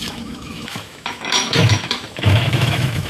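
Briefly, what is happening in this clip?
Water pouring and trickling off parboiled rice as it is scooped out of a large aluminium pot with a perforated ladle and drained.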